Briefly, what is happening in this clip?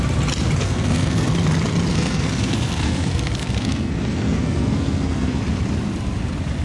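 A steady stream of cruiser and touring motorcycles riding past, their engines running together in a continuous loud rumble. Single bikes' engine notes rise and fall as they go by.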